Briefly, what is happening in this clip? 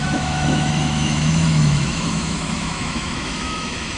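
Koleje Dolnośląskie SA135 (Stadler GTW) diesel multiple unit passing by.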